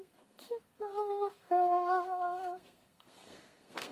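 A young girl humming a short wordless tune of a few held notes, the longest about a second long near the middle.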